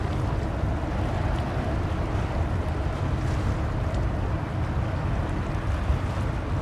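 Steady low rumble and water wash of a ship under way, with wind on the microphone.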